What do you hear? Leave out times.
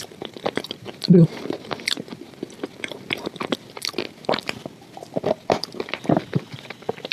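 Close-miked chewing and crunching of milk-soaked pieces.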